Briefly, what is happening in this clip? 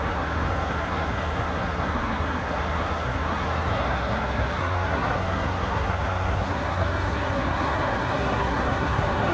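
Speno RR16-M14 rail grinding train running steadily while standing.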